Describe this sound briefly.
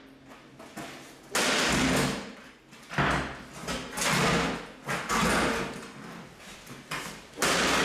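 Sledgehammer blows on a small steel wall safe.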